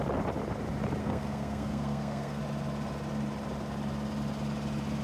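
Engine of a motorized outrigger boat running steadily under way, a constant low drone with the rush of wind and water around it.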